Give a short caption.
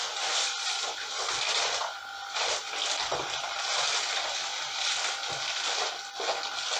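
Clear PVC plastic mac rustling and crinkling in irregular swishes as the wearer moves her arms and turns.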